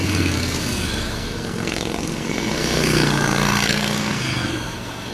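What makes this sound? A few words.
motorcycle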